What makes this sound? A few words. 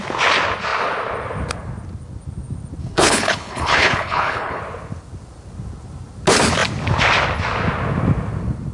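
rifle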